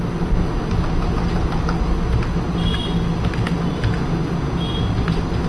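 Computer keyboard being typed on: scattered single keystrokes over a steady background hiss and low hum.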